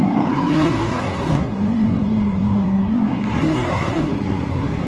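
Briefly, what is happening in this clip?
Dodge Charger doing a burnout: the engine is held at high revs with the rear tyres spinning against the pavement.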